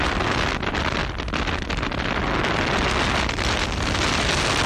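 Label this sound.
wind noise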